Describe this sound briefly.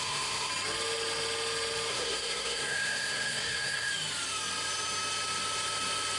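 KitchenAid Professional 5 Plus stand mixer whipping egg whites with its wire whisk, a steady motor whine with the whisk whirring in the steel bowl as the whites foam toward soft peaks.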